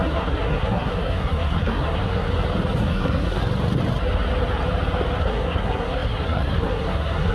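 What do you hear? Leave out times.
Fire truck's engine running steadily, a constant hum over a low rumble.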